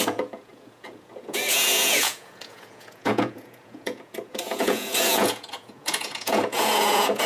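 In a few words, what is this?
cordless drill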